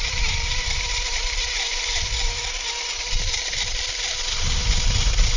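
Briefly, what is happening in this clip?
Two toy RC cars' electric motors running flat out against each other in a tug of war, a steady whine over wheel hiss.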